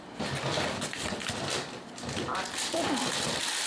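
Paper cards and tags being handled, with light rustling and small taps. A louder, crisp paper rustle comes near the end.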